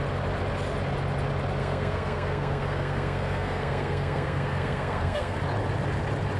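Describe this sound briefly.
Heavy truck engines running as big rigs pull slowly past, a steady low drone.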